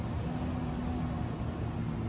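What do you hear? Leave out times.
Noisy ride inside a 2013 Karsan Avancity S Plus articulated city bus: a steady low engine and road rumble throughout.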